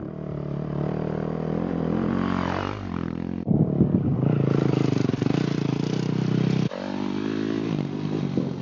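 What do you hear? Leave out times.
Dirt bike engine revving up and down as it is ridden over dirt trails, its pitch rising and falling with the throttle. The engine sound breaks off abruptly a few times.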